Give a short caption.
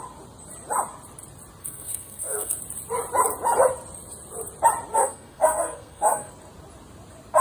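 A dog barking faintly, short barks coming in irregular groups of two or three with quiet gaps between.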